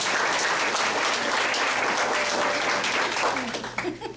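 Audience applauding, a steady clatter of many hands that dies away about three and a half seconds in.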